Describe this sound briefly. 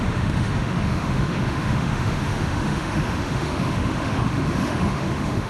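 Steady low rumble of outdoor background noise with a hiss above it, unbroken throughout.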